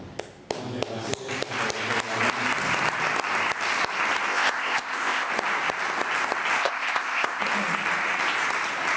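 Audience applauding: claps start about a second in, build into steady applause, and fade away near the end.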